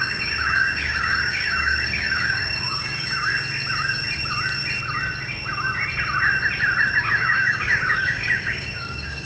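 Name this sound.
birds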